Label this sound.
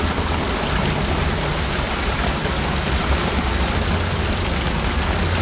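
rain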